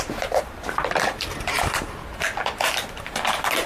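Crinkly blind-bag wrapper rustling and crackling in a child's hands as she works at opening it, in short irregular crackles.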